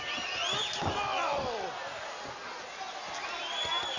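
A single sharp whack of a hit in the wrestling ring about a second in, over an arena crowd yelling.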